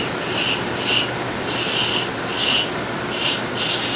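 Single-edge Micromatic Clog Proof safety razor scraping through stubble on a lathered neck, faint short strokes about two a second. The crisp scratch of each stroke shows the blade is still cutting very well.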